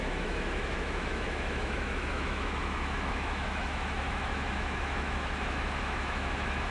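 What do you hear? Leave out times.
Large diesel bus engine idling steadily, a constant low hum with even mechanical noise over it.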